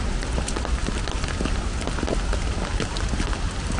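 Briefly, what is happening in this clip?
Steady rain falling, with large drops tapping irregularly and sharply on nearby surfaces over a constant hiss and a low rumble underneath.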